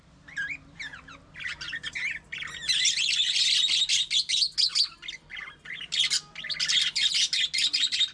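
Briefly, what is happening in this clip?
A flock of budgerigars chattering and warbling.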